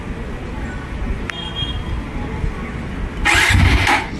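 TVS Apache RTR 160 4V's electric starter cranking the single-cylinder engine once, briefly, about three seconds in, without it catching: the fuel tank has run dry. A faint click comes a couple of seconds earlier, over a low steady rumble.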